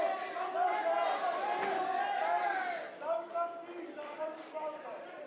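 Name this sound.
crowd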